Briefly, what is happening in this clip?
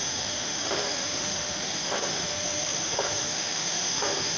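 Film slitting and rewinding machine running: a steady high hiss from the film web and rollers.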